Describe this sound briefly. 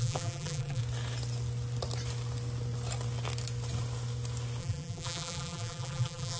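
Pork belly and chicken leg quarters sizzling on a grill, with scattered crackles and pops from the dripping fat.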